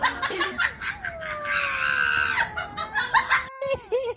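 A cat's long, drawn-out yowl that wavers in pitch for about four seconds and stops abruptly, with short bursts of laughter around it.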